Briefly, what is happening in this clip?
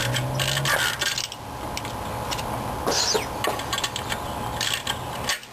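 Hand wrench clicking and clinking on steel as the bolts holding a clutch pressure plate to the flywheel of a Chevy 350 small-block V8 are tightened, in irregular sharp metallic clicks.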